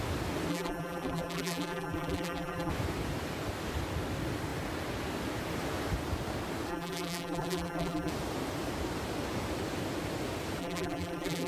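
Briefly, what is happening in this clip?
Steady rush of water pouring over an overflowing dam spillway into churning whitewater, with the current running strong and the water high.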